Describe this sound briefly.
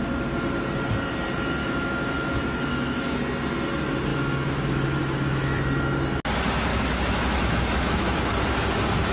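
Wide-belt planer sander running.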